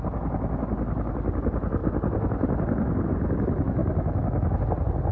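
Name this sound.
helicopter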